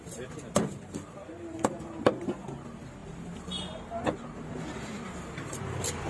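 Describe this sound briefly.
A knife chopping and cutting through a large snapper on a wooden log chopping block, with a few sharp knocks.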